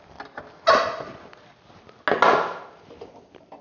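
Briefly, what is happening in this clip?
Handling knocks as a wooden board and the rip fence are set against a Shopsmith's tilted saw table.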